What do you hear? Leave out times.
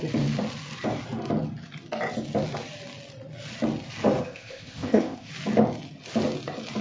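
Wooden spatula stirring and scraping rice through grated coconut and vegetables in a clay pot, in short irregular strokes, over a light sizzle of frying.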